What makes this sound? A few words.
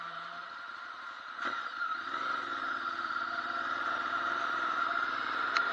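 motorcycle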